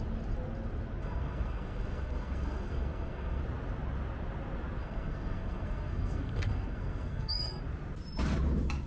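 Steady low rumble of city street traffic, with a sudden loud burst of noise a little over eight seconds in that fades over about a second.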